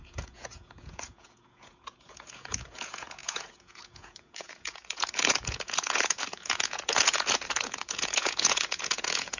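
Small cardboard blind box being handled, with light clicks and scrapes, then from about halfway a sealed foil blind-box bag crinkling loudly as hands work at it.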